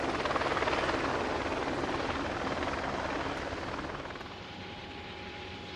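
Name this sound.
helicopter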